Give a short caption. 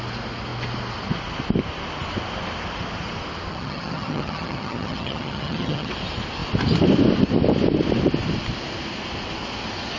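Handling noise from a body-worn camera as its wearer moves and handles things: a steady background hiss with scattered small clicks and jingles of gear.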